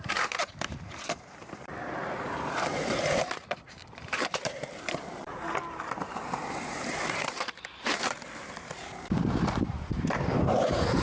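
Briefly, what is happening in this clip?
Skateboard on concrete: wheels rolling with a hissing rumble, broken by a series of sharp clacks and slaps as the board is popped and lands.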